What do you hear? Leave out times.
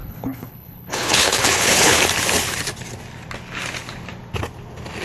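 Crumpled newspaper packing being handled in a styrofoam-lined shipping box.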